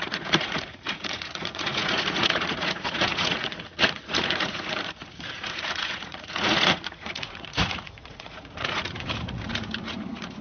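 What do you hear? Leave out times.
Plastic packaging of a 24-hour military ration pack crinkling and rustling as it is opened and handled.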